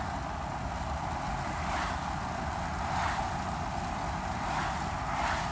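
Steady road noise inside a moving vehicle's cab: a low rumble of engine and tyres, with wind noise that swells now and then.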